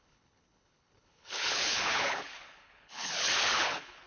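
Two firework rockets launching one after the other, each a loud hissing whoosh about a second long that sweeps downward as it climbs away.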